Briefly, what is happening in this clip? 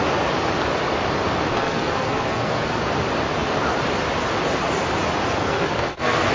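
Steady rush of flowing river water, an even roar broken by four momentary drops.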